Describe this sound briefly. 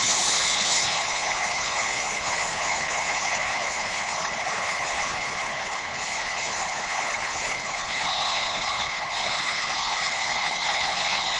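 Steady noise of a bicycle being ridden off-road: tyres running on a rough dirt track, with air rushing past a head-mounted action camera.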